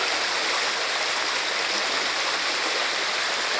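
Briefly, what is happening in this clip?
Small woodland stream running over stones.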